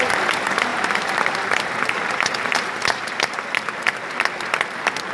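Theatre audience applauding: a dense patter of many hands, with single loud claps standing out, the overall level slowly falling.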